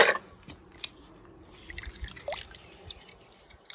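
Toy cars being handled: two brief, loud crunchy noises at the very start, then faint scattered clicks and scrapes with a few soft low thumps about two seconds in.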